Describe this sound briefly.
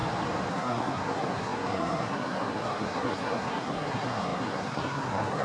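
Strong wind blowing across the microphone: a steady, even rushing noise.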